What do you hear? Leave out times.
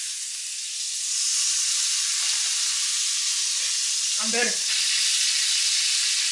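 Pieces of meat sizzling in a small skillet on an electric coil stove, with a utensil stirring them.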